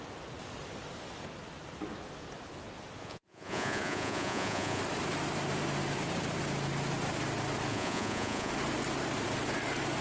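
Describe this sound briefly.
Steady rush of a fast mountain river flowing over boulders, an even roar of water noise with three brief dropouts.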